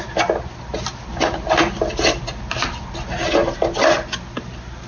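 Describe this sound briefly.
Foam Nerf darts being pushed one at a time into a plastic 12-dart clip: irregular small plastic clicks and rubbing, a few louder knocks among them.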